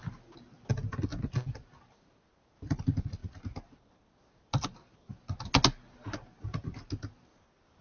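Computer keyboard being typed on, in three short bursts of keystrokes with pauses of about a second between them.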